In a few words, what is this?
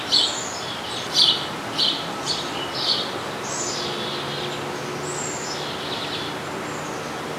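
bird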